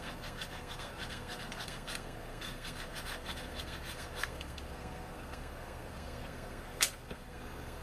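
Sanding stick rubbed in quick short strokes along the edge of a plastic model kit's wing part, for about five seconds; a single sharp click near the end.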